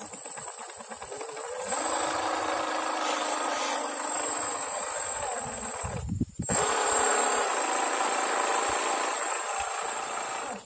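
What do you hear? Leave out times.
Small electric motor of a homemade jerrycan toy boat whirring steadily as its propeller runs while the boat sits stuck in ditch grass.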